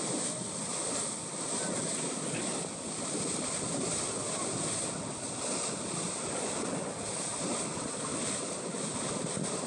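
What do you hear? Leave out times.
Wind buffeting the microphone and water washing against a boat's hull, with the boat's engine running underneath in a steady, uneven rush.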